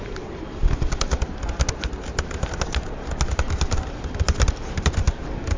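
Keys tapped on a laptop keyboard: quick, irregular clicks starting about a second in, over a low rumble.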